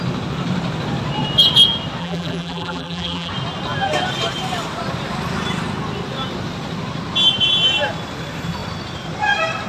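Street noise of traffic and a marching crowd, with scattered voices. Two short, high-pitched toots stand out, one just under two seconds in and another about seven and a half seconds in.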